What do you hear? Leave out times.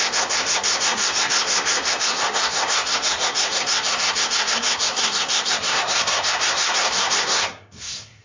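Sanding block with sandpaper rubbed back and forth by hand over primer on a 1968 Pontiac Firebird's steel front fender, in rapid, even rasping strokes.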